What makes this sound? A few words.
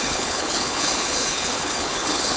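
servo motor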